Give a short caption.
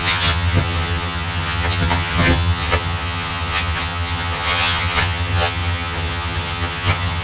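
Scattered handling noises of someone busy at a desk: light knocks and clicks.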